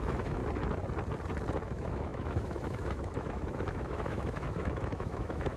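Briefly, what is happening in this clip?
Loud, steady wind rush buffeting the microphone over the noise of an open speedboat under way at speed.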